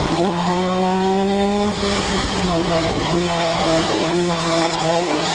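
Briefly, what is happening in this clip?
125cc TM shifter kart's two-stroke engine heard from onboard at racing speed.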